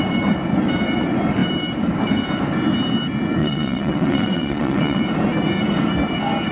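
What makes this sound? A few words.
crossing alarm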